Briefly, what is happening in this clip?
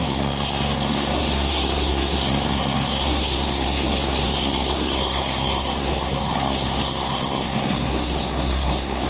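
Pneumatic needle scaler hammering its steel needles against the rusty cast-iron housing of a GM 14-bolt differential, a continuous loud rattling buzz as it knocks loose rust scale off.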